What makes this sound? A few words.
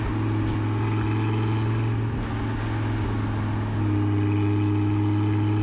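car exhaust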